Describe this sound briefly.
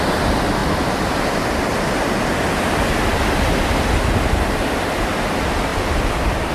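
Steady rushing outdoor noise of wind and sea surf along the shore.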